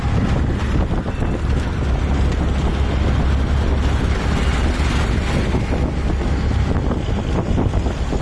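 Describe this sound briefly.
Riding in an open-sided auto rickshaw at road speed: the rickshaw's small engine runs with a steady low rumble under wind buffeting the microphone.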